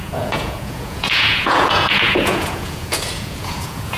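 Snooker balls clicking on the table. A sharp cue strike comes about half a second in, then a louder ball-on-ball click just over a second in with several lighter knocks after it, and a last click about three seconds in.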